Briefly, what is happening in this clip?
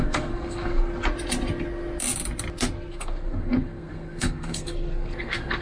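Scattered sharp clicks and light rattles of a hand tool and wiring being worked, over a faint steady hum.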